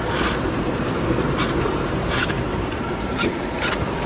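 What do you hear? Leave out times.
Steady rush of wind and sea aboard a sailboat under way in rough weather, broken by a dozen or so irregular sharp spatters and clicks.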